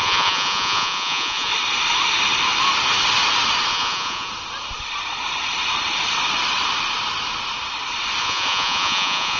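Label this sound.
waves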